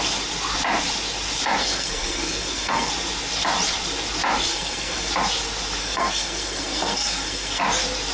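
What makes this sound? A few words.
kitchen utensils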